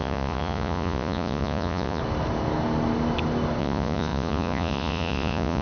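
Steady low rumble of distant city traffic, with a faint engine hum coming in about halfway through. Small birds call faintly over it: a quick run of about five high chips one and a half seconds in, and a short high note near the end.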